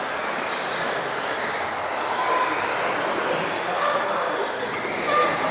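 Electric RC off-road race cars running laps on an indoor track: a steady rush of motor whine and tyre noise.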